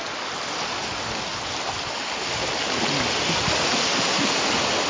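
Sea waves washing against the shore in a steady rush of water, swelling a little louder about halfway through.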